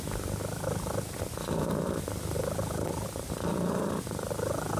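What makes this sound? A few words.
cat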